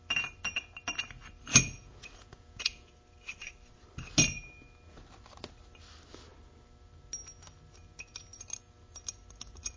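Steel parts of a Muncie four-speed synchronizer clinking as the shifter keys and springs are fitted into the hub and slider sleeve. A run of light metallic clicks and ticks, with two louder ringing clinks about one and a half and four and a half seconds in.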